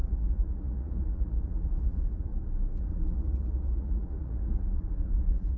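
Steady low rumble of tyre and road noise heard inside the cabin of a sound-deadened Genesis GV70 cruising at about 60 km/h.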